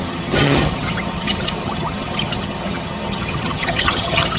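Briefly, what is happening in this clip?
Liquid pouring and splashing in four short bursts.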